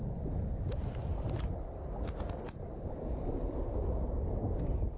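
Strong wind buffeting the microphone, with sea surf beneath it, as a loud, steady low rumble. A few sharp clicks come about a second in and again in a quick cluster around two and a half seconds in.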